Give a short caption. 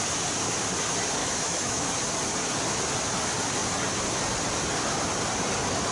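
Steam locomotive 35028 Clan Line, a rebuilt Bulleid Merchant Navy class Pacific, running past with its rake of Pullman coaches.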